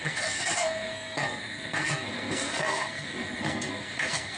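Metal spatula scraping and knocking grated coconut off a stainless steel plate into a kadai: a string of about seven uneven metallic clinks, some ringing briefly.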